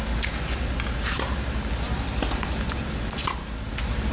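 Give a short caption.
Tennis ball hit by a racket and bouncing on a hard court.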